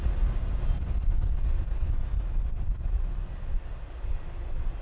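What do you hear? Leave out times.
Freight train of autorack cars rolling past.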